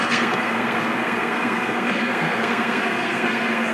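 Steady faint hiss with a weak low hum underneath, unchanging throughout, from the radio and amplifier setup while the amplifier is keyed into the wattmeter.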